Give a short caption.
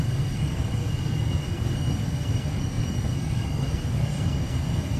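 Steady low noise of airflow and engines in an aircraft cockpit on approach.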